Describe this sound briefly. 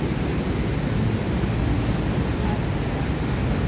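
Beach ambience: a steady low rumble with some faint voices of people nearby.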